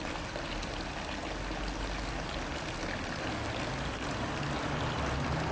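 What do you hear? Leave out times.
Steady rushing outdoor background noise.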